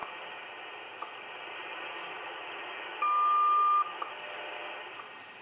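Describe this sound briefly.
Shortwave receiver playing the WWV time-signal broadcast on 15 MHz.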